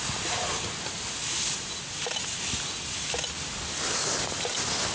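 Rustling with a handful of sharp clicks or snaps spread through it, over a low, steady rumble.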